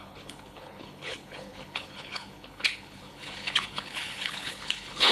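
Close-up chewing and wet lip smacks of a person eating fatty pork curry and rice, with quick mouth clicks throughout and one louder, longer mouth noise about five seconds in.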